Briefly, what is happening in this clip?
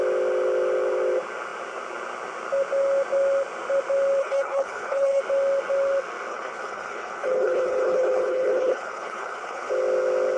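Shortwave numbers-station signal through a Kenwood R-2000 receiver's speaker.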